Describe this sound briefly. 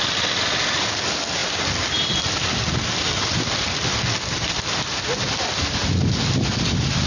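Heavy rain pouring onto a flooded street, a steady hiss of drops on standing water.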